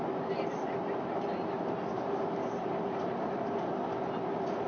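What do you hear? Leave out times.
Steady cabin noise of an Airbus A350-900 in flight, heard from a passenger seat: an even rush of airflow and engine noise with a steady low hum.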